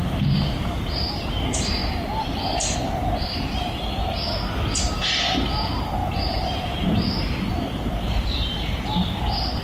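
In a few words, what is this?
bird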